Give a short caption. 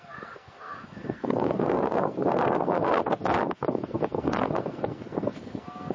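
Crows calling repeatedly.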